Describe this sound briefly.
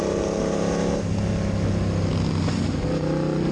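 Motorcycle engine running under way, its pitch rising slowly.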